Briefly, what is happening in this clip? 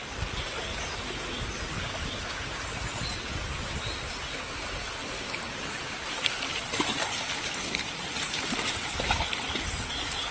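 Shallow stream running over stones: a steady rush of water, with an uneven low rumble underneath and a few faint clicks.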